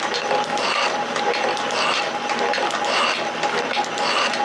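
Metal shaper running and cutting steel, its ram stroking back and forth about once a second over a steady whine from the drive, with rapid clicking throughout.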